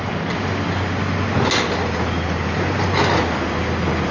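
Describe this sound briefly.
Tata Hitachi 200 excavator's diesel engine running steadily while it loads a tipper truck.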